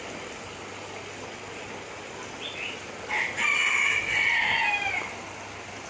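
A rooster crowing once about halfway through, a single long call of about two seconds that falls in pitch at the end, over a faint steady hiss.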